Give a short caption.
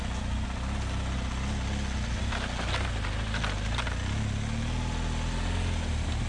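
Motorcycle engine running steadily at low revs while riding a rutted dirt track.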